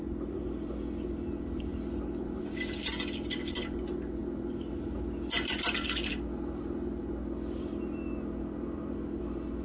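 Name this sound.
room tone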